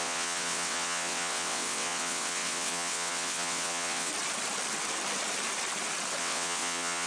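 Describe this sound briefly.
Water pouring steadily from a split-bamboo pipe onto rocks, over a rushing forest stream.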